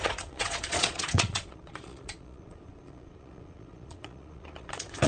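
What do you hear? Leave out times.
Clear plastic clamshell egg carton being picked up and handled.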